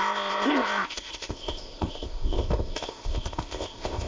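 A cow moos once, a single drawn-out call that ends about a second in. Steady cricket chirps run behind it, and after the call come scattered soft knocks and a low rumble.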